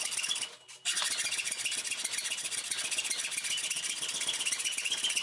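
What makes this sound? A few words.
milling machine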